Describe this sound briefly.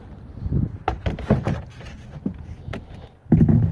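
Rigid foam board being handled on a galvanized metal trailer: scattered light knocks and clicks.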